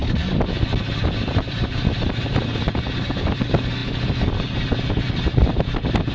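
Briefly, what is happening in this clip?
A 1963 Ford Thunderbird's V8 engine pulling the car around a race track, its note shifting a little with the throttle, under heavy wind and road noise in the open cockpit.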